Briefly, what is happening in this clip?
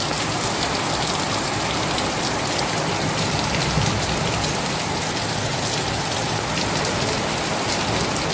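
Heavy tropical rain pouring steadily onto pavement, a dense, even hiss of splashing drops.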